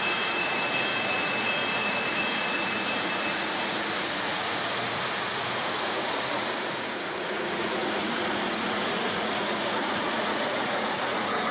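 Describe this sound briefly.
O-gauge three-rail model trains running on the track, a steady, even rumble of wheels and motors.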